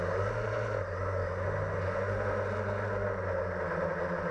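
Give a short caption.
Blade 350 QX quadcopter's electric motors and propellers running in flight, heard from the camera mounted on the quad: a steady drone whose pitch wavers slightly as the throttle changes.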